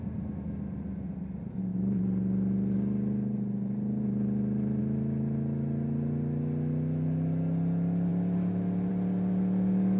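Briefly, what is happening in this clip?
Yamaha MT-10's crossplane inline-four engine under way. Its note falls as the bike slows.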